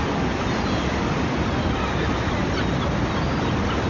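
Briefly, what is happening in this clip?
Flock of gulls calling, many short overlapping calls over a steady wash of surf on a beach.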